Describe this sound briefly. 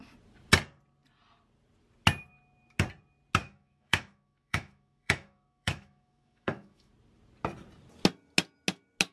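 Steel cleaver chopping peeled raw shrimp on a wooden cutting board, mincing it.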